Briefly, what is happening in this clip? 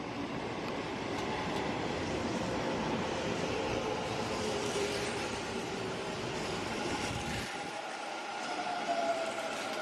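Electric commuter trains at a station platform. A Hanshin 1000-series train runs in and slows.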